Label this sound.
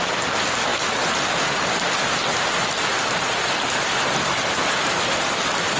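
rain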